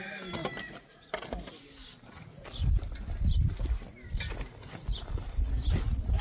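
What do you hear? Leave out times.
Digging in dry, stony earth with a long-handled tool: repeated scrapes and knocks.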